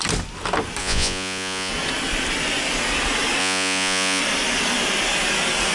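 A lever door handle and latch clicking a few times as a door is opened, then a steady even hiss.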